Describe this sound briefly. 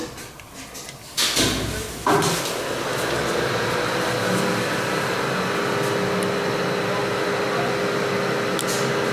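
Vintage 1967 Otis traction elevator's machinery running after a hall call.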